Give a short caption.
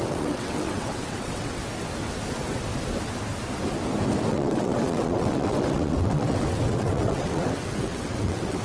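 Steady hiss like falling rain.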